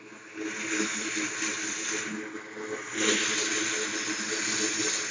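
Hot air rework station blowing a steady hiss of air over the logic board. The hiss dips away for about a second partway through and comes back louder, over a faint low hum.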